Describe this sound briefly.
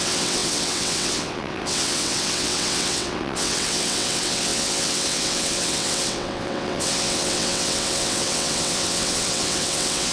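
Compressed-air spray gun hissing as it sprays primer onto a car body, the hiss stopping briefly a dozen times where the trigger is let go between passes. A steady hum runs underneath.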